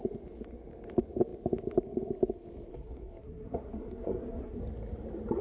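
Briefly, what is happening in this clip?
Muffled underwater sound from a camera held below the surface.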